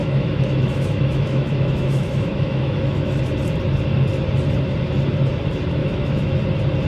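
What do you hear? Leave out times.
Steady low hum with a faint hiss: room background noise, with no distinct event.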